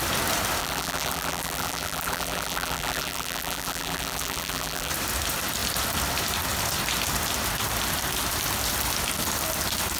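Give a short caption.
Steady rain falling on wet paving stones and into shallow puddles: an even hiss with many small, sharp drop impacts through it.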